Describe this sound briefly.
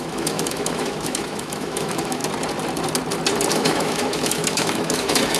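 Heavy rain mixed with hail pelting a window and its ledge, the hailstones hitting as sharp clicks over the rushing downpour.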